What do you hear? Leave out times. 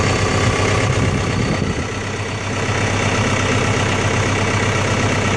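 Kubota F3060 front mower's diesel engine running steadily as it pushes snow with its front blade.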